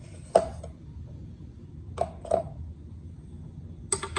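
A plastic measuring spoon clicking and tapping against containers as baking powder is spooned into a stainless steel mixer bowl. There is a single knock about half a second in, two lighter clicks about two seconds in, and a quick run of taps near the end.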